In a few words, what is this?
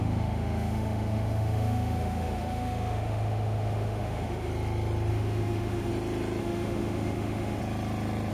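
pump engine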